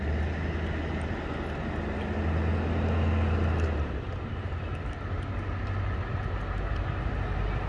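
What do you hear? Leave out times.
Loud, steady low rumble of outdoor street noise.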